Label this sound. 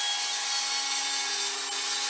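table saw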